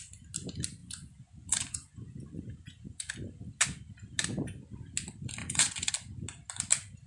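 Close-up eating sounds: chewing, with irregular sharp clicks and crackles as clear plastic cups are handled at the mouth.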